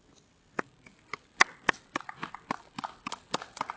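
A few people clapping, starting about a second in: separate sharp handclaps, irregular at first and coming thicker toward the end.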